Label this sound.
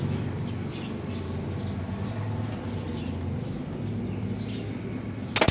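traffic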